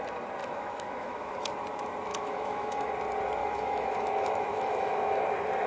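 O gauge three-rail model freight train rolling along the track: a steady running rumble with scattered light clicks, growing gradually louder over the second half.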